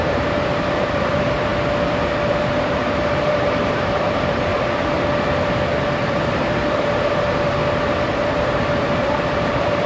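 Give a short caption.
SNCB class 13 electric locomotive standing at the head of its train, its cooling blowers and auxiliaries running with a steady noise and a steady mid-pitched whine.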